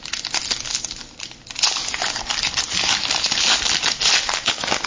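Foil wrapper of a Pokémon Scarlet & Violet booster pack crinkling and tearing as it is opened. A dense run of crackles gets louder about two seconds in.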